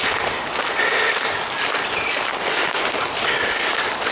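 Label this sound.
footsteps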